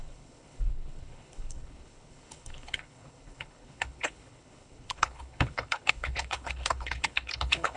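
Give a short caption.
Computer keyboard keys clicking in scattered presses.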